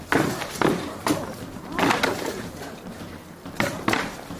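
Swords clashing against each other and against shields in a reenactment fight: an irregular run of sharp strikes, several coming in quick pairs.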